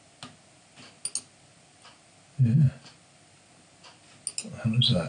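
Computer mouse clicks in quiet room tone: a quick double click about a second in and another about four seconds in. A short low murmur of voice comes about two seconds in and again just before the end.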